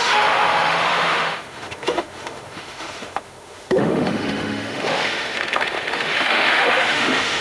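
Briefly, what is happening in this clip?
Tractor-driven circular saw bench running, its blade cutting through a log over the engine hum.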